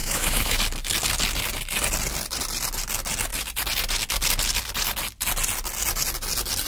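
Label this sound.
Velcro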